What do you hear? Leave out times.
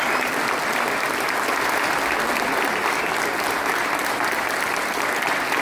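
A large theatre audience applauding, a dense, steady clatter of many hands clapping.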